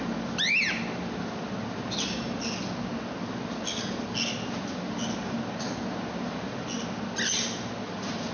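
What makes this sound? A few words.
cockatiel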